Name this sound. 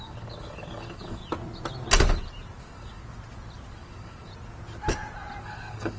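car liftgate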